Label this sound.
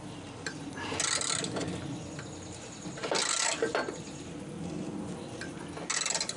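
ratchet wrench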